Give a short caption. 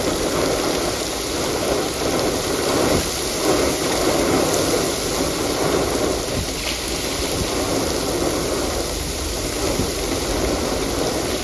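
Rain pouring steadily in a thunderstorm.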